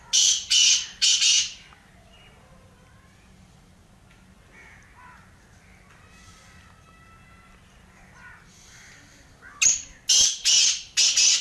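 Black francolin calling twice, about ten seconds apart: each call is a loud, harsh phrase of a short first note followed by three longer rasping notes.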